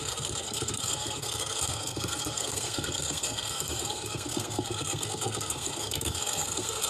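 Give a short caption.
Steel balls rattling against the glass bottom of a water-filled cylinder as a stirrer base spins them, over the stirrer's running motor.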